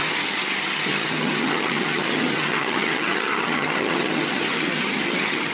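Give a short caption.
High-pressure wash wand spraying water onto a semi truck: a steady hissing spray that swells and eases as the jet moves, with a faint steady hum underneath.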